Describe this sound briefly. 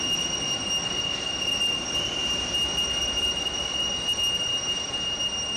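Running sugarcane-crushing and jaggery-plant machinery: a steady high-pitched whine over a continuous mechanical din, unchanging throughout.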